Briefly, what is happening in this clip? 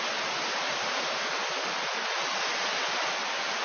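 Steady rush of choppy sea surf breaking along the shore, an even hiss with no single wave standing out.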